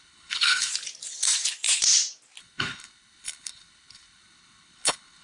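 Clear glitter slime being squeezed and stretched by hand, giving a quick run of sharp wet pops and clicks about half a second in, one more pop a moment later, then only a few faint ticks.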